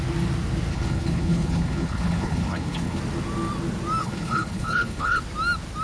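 Infant macaque calling: a run of about seven short, arched, high-pitched cries, about three a second, starting about three and a half seconds in, after a few single calls earlier. A steady low hum runs underneath.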